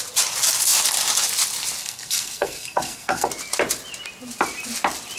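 Knuckles knocking on a door, a run of sharp knocks about half a second apart over roughly three seconds, after a stretch of rustling.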